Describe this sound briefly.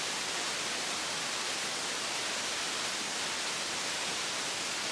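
Steady, even hiss with no distinct sounds in it: the noise floor of an old silent film's transfer, not sound from the scene.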